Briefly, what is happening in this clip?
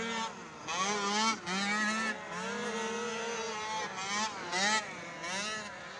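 Small youth racing quad engines revving up and down as the throttle is worked.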